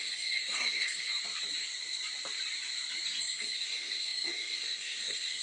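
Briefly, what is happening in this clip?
Insect chorus, a steady high-pitched ringing drone, with a few brief clicks.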